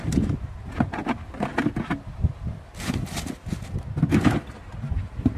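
Irregular knocks, clicks and scrapes of hard shells and a container being handled, with two short hissing rustles about two and a half and four seconds in, as live crabs are sorted into a cooler.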